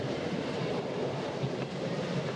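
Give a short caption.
Ride-on miniature railway passenger train running along the track, with a steady rumble and clickety-clack of small wheels on the rails, heard from a seat on the carriages as it runs through a tunnel and out into the open.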